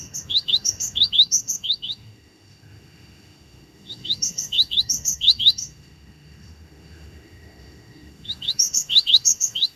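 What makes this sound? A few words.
tit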